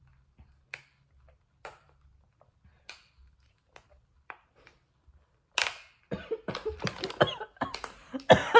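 Person gulping water from a plastic bottle, with faint swallowing clicks about twice a second. About five and a half seconds in this breaks into a sudden, loud fit of coughing and sputtering.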